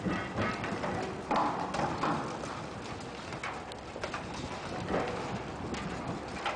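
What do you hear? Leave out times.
Demolition work on a concrete tower.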